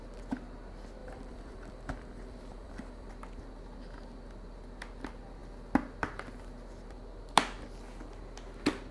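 Scattered light clicks and taps of hands handling a motorcycle helmet, pressing its padded lining back in around a clip-on Bluetooth headset and its wire. The clicks bunch together in the second half, with the sharpest about seven seconds in.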